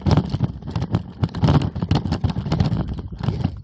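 Mountain bike clattering and rattling over rough ground: a dense run of irregular knocks and clicks over a low rumble.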